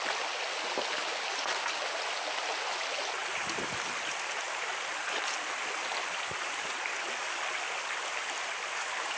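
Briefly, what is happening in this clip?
Shallow river flowing steadily over a pebble bed, a continuous rushing. A few short sharp knocks and clicks break through it.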